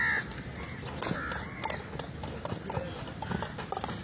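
Field hockey sticks striking a hard ball: one sharp crack a little over a second in, then a run of lighter clicks. A short high call sounds at the very start.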